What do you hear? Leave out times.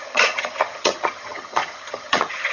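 Clinks and knocks of dishes and utensils.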